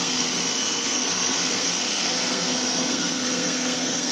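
Electric stand mixer running at a steady speed with a constant motor hum and whir, whisking egg, yolks and sugar in its stainless steel bowl.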